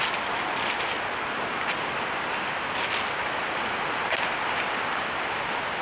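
Badger moving and foraging through dry leaf litter: faint scattered rustles and crackles, one sharper near the middle, over a steady hiss with a thin high whine.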